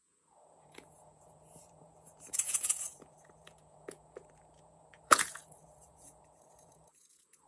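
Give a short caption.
Glossy slime being squished as hands press plastic toy cases into it in a plastic basin.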